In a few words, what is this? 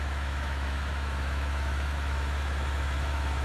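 tractor engine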